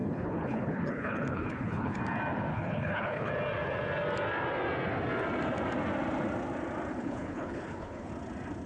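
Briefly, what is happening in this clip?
Boeing 737-800's CFM56-7B turbofan engines climbing out after takeoff: a loud jet roar with whining tones that slide down in pitch as the plane passes overhead. The roar fades.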